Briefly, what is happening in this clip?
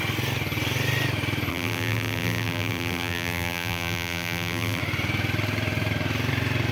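Motorcycle engine running steadily while riding along a rough dirt road.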